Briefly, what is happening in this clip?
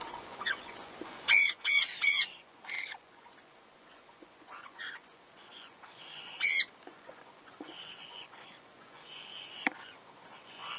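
Small parrots calling while mating.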